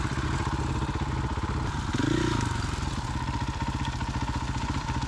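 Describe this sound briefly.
KTM dirt bike engine running under the rider over rocky ground.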